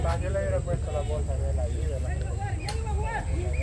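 Indistinct men's voices talking and calling out across an open football pitch, over a steady low rumble, with two brief clicks.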